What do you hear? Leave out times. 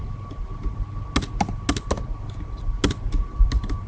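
Computer keyboard being typed on: faint, irregular keystrokes, some single and some in quick runs, with short pauses between as a line of code is entered.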